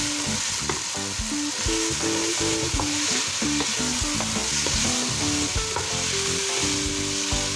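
Masala-coated chicken, onions and tomato sizzling on high heat while a wooden spatula stirs and scrapes them around a nonstick pot, with occasional sharp taps of the spatula against the pan.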